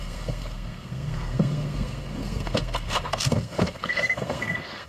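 Nissan X-Trail T31 engine running at idle. A few sharp clicks and knocks come as the driver's door opens, followed by a warning chime beeping about twice a second.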